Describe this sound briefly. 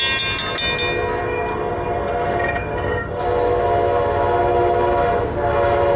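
Mechanical railroad crossing bells ringing at two grade crossings. The first bell rings over the swelling noise of a train.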